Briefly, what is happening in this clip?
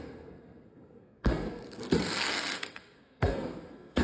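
Moorthy Antiquity 100-shot firework cake firing crackling aerial shells: about six sharp bangs, mostly in pairs, each trailing off in crackle.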